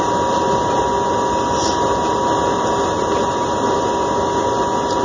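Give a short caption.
Steady background hiss with a constant thin high tone running through it, and a few faint ticks; no distinct eating sounds stand out.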